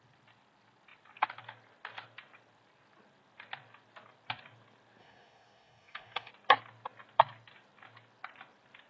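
Computer keyboard being typed on: three short runs of key clicks with pauses between them, the loudest keystrokes in the last run.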